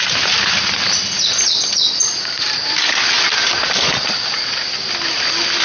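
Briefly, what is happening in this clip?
Insects droning steadily at two high pitches.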